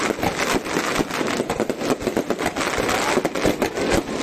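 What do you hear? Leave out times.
Aerial firework shells bursting in a rapid-fire volley.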